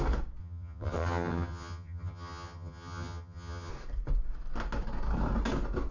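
Utility knife slicing along clear packing tape wrapped around a cardboard shoebox, with the box handled and shifted: several stretches of scraping and tearing broken by short pauses.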